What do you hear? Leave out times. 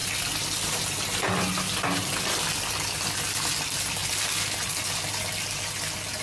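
Kitchen tap running into a sink filling with washing-up water, with a few sharp clinks and clatters of cutlery and dishes.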